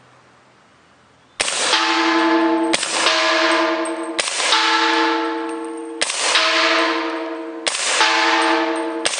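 Six suppressed shots from a short-barreled AR-15 in .300 Blackout firing subsonic rounds, one to two seconds apart. Each is answered by a hit on the same steel target, which clangs and rings on at a steady pitch, fading until the next hit.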